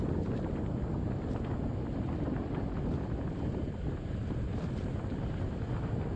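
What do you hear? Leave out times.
Wind buffeting a GoPro's microphone while riding a bike, a steady loud rush with no engine note, mixed with the rumble of the ride.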